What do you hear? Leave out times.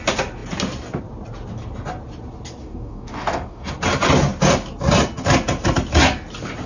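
Cardboard shipping box being opened by hand: packing tape picked at and peeled off the top flaps.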